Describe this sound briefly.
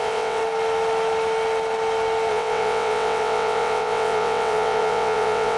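Electric hand mixer whipping egg whites in a glass bowl.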